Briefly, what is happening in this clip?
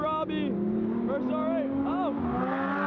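High-performance cars accelerating hard away one after another, starting with a Lamborghini Aventador, their engines revving up and dropping back as they shift gears, pitch climbing and falling again and again.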